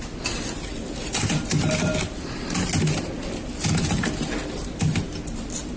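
Chunks of apple and banana tipped into a glass bowl of fried potato pieces: faint soft taps and clicks as they land, in several small clusters about a second apart.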